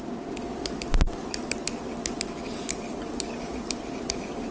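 Light, irregular ticks of a stylus writing on a pen tablet, over faint steady room noise, with one loud sharp knock about a second in.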